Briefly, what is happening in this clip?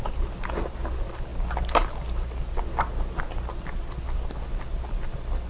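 A person eating spicy black noodles with chopsticks: wet chewing and small mouth clicks.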